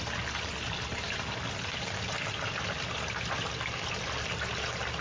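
Small tiered garden waterfall running down its steps into a pond: a steady trickle of water with many small splashes.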